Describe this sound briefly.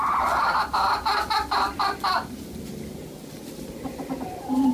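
Chickens clucking: one call.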